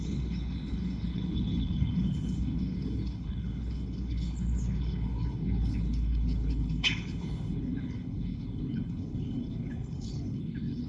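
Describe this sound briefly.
Small songbirds chirping and twittering in short falling calls, over a steady low rumble.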